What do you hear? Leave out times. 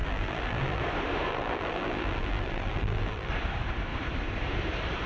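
Airbus A320-232 jet engines (IAE V2500) running as the airliner rolls along the runway.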